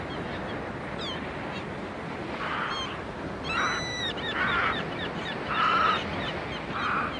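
Surf breaking steadily on a beach, with seabirds giving short calls about once a second from a couple of seconds in.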